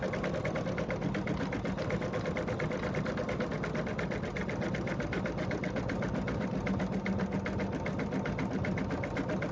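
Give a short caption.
A few clicks and handling noises.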